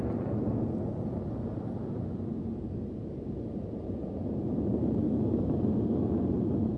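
Jet noise from a formation of military jets passing high overhead, low and steady, growing louder about five seconds in.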